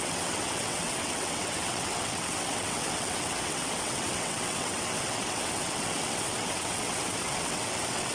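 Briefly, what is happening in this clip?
A small cascading waterfall and the stream below it rushing over rocks and logs: a steady, unchanging wash of white-water noise.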